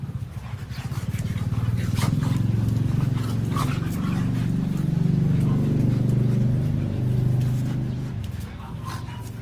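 A Belgian Malinois and a German Shepherd growling at each other in rough play, a low rumbling growl that swells about one and a half seconds in and fades near the end. Scattered scuffling clicks run under it.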